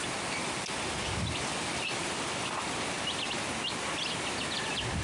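Domestic chicks peeping while they feed: scattered short, high, falling cheeps that come more often toward the end. There is a single sharp click about half a second in.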